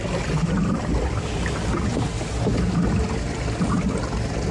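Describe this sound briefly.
Water lapping and slapping against the hulls of small fibreglass open boats drifting side by side on calm sea, over an uneven low rumble, with a few soft knocks.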